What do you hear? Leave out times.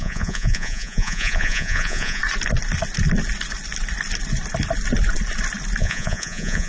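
Underwater water noise.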